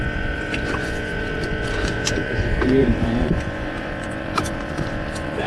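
A steady hum with a thin high held tone, and a few light taps and knocks as a redfish is laid out on a boat deck's measuring board; a faint voice briefly about two and a half seconds in.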